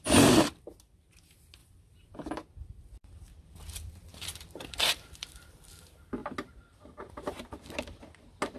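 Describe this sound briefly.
A cordless power driver runs in a few short bursts, backing out bolts.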